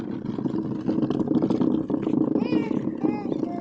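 Plastic chair legs scraping and grinding across a rough concrete floor as a toddler pushes the chair along, a steady rough scrape with short high voice calls over it about two thirds of the way in.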